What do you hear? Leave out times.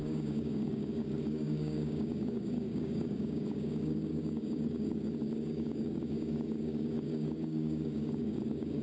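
Quadcopter's electric motors and propellers humming loudly, heard from the camera mounted on the quad. Several close pitches waver up and down through the flight.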